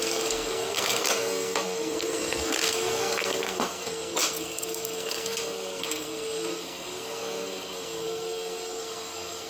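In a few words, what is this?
vacuum cleaner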